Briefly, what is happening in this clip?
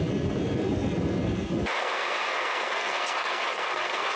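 Steady hiss of a small gas forge's burner.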